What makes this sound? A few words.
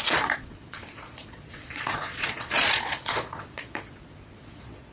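wrapping paper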